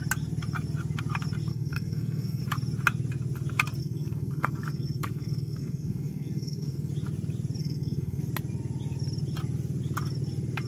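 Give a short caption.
Insects chirring steadily in a high, even drone.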